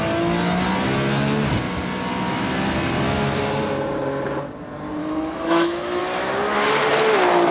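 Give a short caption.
Turbocharged 3.8-litre Ford Barra inline-six in an XW Falcon drag car running hard, its pitch climbing, dropping back and climbing again several times. A high whine rises alongside it.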